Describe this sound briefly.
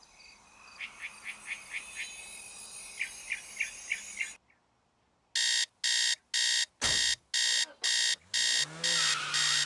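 An alarm clock beeping: soft, quickening beeps build up.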